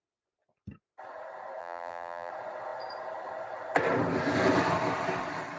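Lithium-ion cells in a thermal-runaway-shielded battery pack venting during a thermal runaway test: a click about half a second in, a steady hiss, then a sudden louder rush of venting about three and a half seconds in that fades toward the end. The venting is contained, with smoke but no fire or explosion.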